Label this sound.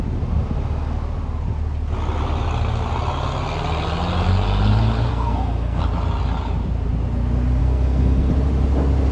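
diesel truck engine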